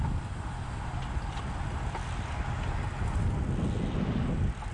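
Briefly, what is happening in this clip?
Wind rushing over the microphone while a road bike is ridden at race speed.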